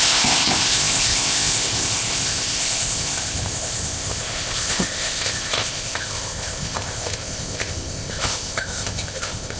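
Crab pieces in masala sizzling in a hot metal pan just after hot water has been poured in to make a gravy, while a wooden spatula stirs and scrapes through them with scattered light clicks. The sizzle is loudest at first and eases a little.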